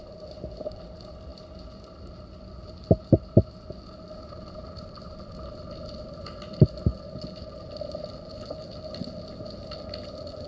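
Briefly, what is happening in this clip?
Underwater sound on a spearfishing dive.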